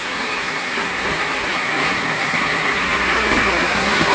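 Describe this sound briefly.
Electric motor of a small solar-powered flour mill (atta chakki) spinning up.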